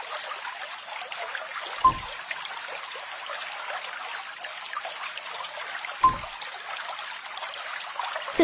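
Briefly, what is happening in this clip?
Water trickling and bubbling steadily.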